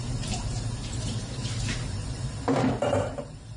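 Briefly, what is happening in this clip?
Kitchen tap running into a stainless-steel sink as a pan.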